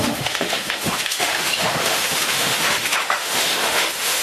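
Fire hose with a smoothbore nozzle flowing water onto a burning room: a loud, steady rushing hiss of the stream striking the fire.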